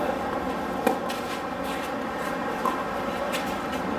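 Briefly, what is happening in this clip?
Tennis ball struck back and forth by rackets in a rally.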